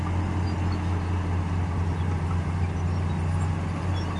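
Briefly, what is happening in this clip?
Heavy eight-wheel dump truck's diesel engine running steadily while the hydraulic hoist raises the loaded bed to tip out soil.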